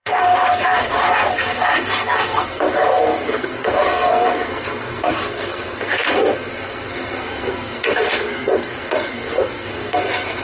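Wooden spatula stirring and scraping melting sugar and butter around a nonstick frying pan: a run of rasping strokes with small knocks against the pan, quick at first and then more spaced out. The sugar is melting down to caramelise with no water added.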